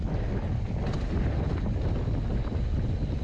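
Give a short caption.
Wind buffeting the microphone while riding a mountain bike along a trail.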